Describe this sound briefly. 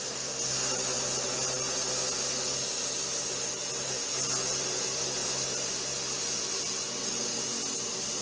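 The 775 DC-motor spindle of a homemade CNC router running steadily as it mills a step into plywood with a 2.5 mm three-flute end mill, feeding along the cut without a break.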